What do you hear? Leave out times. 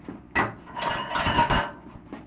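Hand hammer striking red-hot steel bar: quick light taps on the anvil as the tip is curled into a small scroll.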